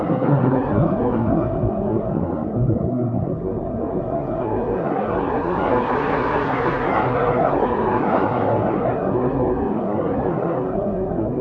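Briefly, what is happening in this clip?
A loud, continuous rumbling roar of noise with heavy bass.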